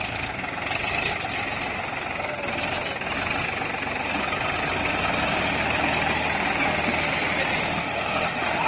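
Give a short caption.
Powertrac diesel tractor engines running under load while one tractor tows another out of deep mud on a rope, with people's voices over the engines.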